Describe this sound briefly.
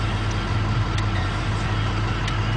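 Steady low rumble of a diesel locomotive's engine under a haze of noise as it rams through deep snow drifts.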